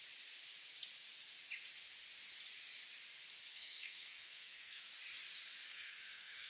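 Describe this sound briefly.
Small birds calling faintly.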